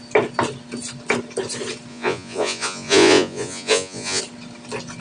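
Wooden spoon stirring thick cassava-flour pirão in a stainless steel pot: a string of irregular soft scrapes and squelches, the loudest stroke a little after three seconds in.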